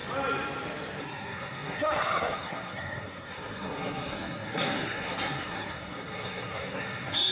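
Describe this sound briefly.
Spectators' voices and chatter throughout, with a few sharp knocks.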